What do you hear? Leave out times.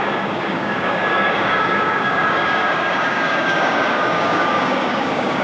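Airbus A300-600R airliner on final approach.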